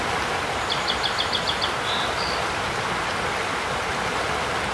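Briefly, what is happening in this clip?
Boise River running fast over a shallow riffle in high spring flow: a steady rush of water.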